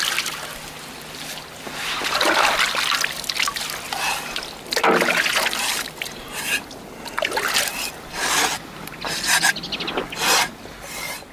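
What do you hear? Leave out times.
Water trickling and pouring steadily down a big fish hung up to be washed.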